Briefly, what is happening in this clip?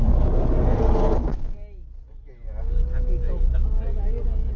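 A vehicle driving along a street: a steady low engine and road rumble with rushing noise.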